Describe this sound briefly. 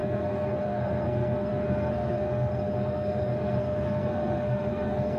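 Hughes 500 helicopter cabin noise in flight.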